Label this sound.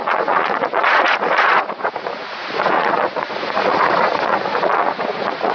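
wind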